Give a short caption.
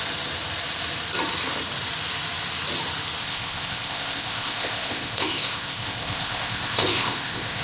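Napa cabbage sizzling in a wok over a steady frying hiss.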